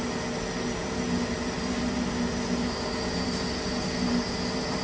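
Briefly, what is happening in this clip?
Steady mechanical drone of a laboratory fire-test rig running, with a constant low hum.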